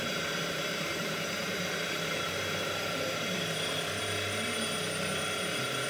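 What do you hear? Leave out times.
Milling machine running steadily while it cuts out the centre hole of a motorcycle disc carrier.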